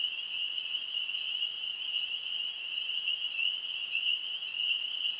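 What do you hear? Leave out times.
Dense chorus of frogs calling, a continuous high-pitched mass of rapid calls.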